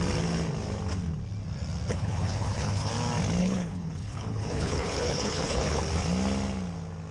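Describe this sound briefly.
Compact demolition derby car's engine revving up and down over and over.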